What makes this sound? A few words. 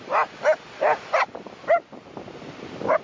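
dog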